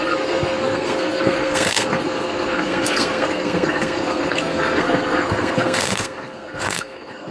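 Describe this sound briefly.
Stick arc welding on steel rods: the electric arc crackles and sizzles steadily over a constant hum.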